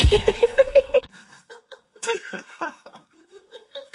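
A person laughing hard in a quick run of "ha-ha" bursts for about a second, with a thump near the start. After an abrupt cut, fainter, scattered short sounds follow.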